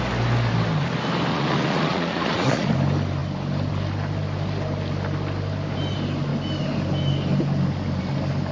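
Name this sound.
outboard motor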